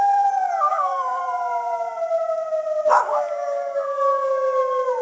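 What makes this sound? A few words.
siren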